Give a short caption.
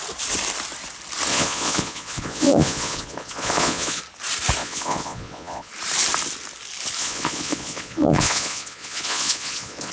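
A hunter's imitation bull moose grunts.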